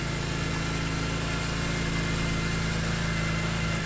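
BMW E46 M3's S54 3.2-litre straight-six idling steadily while warming up on its first start after a Vanos rebuild and valve adjustment, running smoothly with no ticking.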